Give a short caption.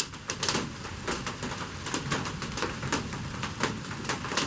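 Rain falling, heard as many irregular drops and ticks over a steady hiss.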